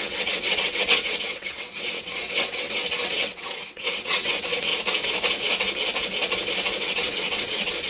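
120-grit Edge Pro sharpening stone rasping back and forth in quick strokes across the edge of a CTS-20CP steel knife blade, grinding on a new bevel. The strokes stop briefly a little after three seconds in, then resume.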